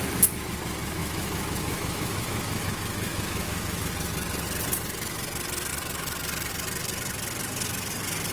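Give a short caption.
Diesel-electric locomotive pulling slowly into a station.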